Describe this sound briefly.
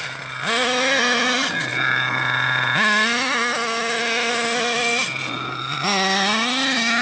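Small two-stroke engine of an HPI Savage XL RC monster truck revving up and down as the truck drives about.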